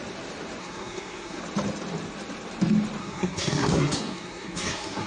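Automatic jerry-can filling line running: a steady machine hum with several knocks and clatters as the plastic cans are moved along the conveyor, the loudest cluster about three to four seconds in.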